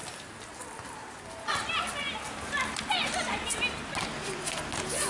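Indistinct chatter of several voices that starts about a second in, with a few sharp knocks scattered through it.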